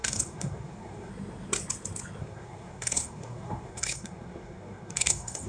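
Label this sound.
knife cutting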